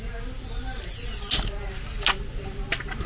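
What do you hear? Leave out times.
Protective plastic film being peeled off the rear touchscreen of a DJI Osmo Action camera: faint handling and crackling.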